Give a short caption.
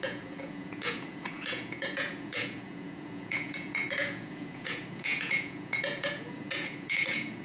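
Metal spoon clinking and scraping against a glass mixing bowl in quick, irregular taps, as flour is stirred together with wet ingredients.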